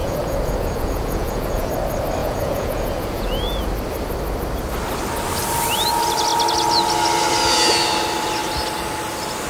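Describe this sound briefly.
Wild outdoor ambience: insects buzzing and ticking, with a few short bird-like chirps.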